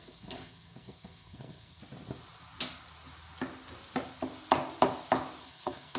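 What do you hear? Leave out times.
Knife chopping on a plastic cutting board in quick runs of strokes.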